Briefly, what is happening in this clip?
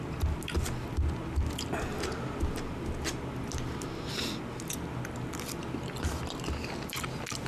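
A person chewing and crunching food close to the microphone, with many short, sharp mouth clicks and crunches scattered throughout.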